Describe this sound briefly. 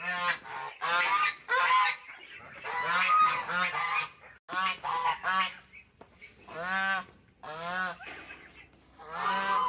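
A flock of domestic geese honking loudly and continuously, call after call overlapping.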